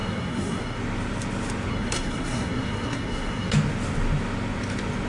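Plastic card cases being handled: a few light clicks and taps, with one sharper click about two-thirds through, over a low steady hum.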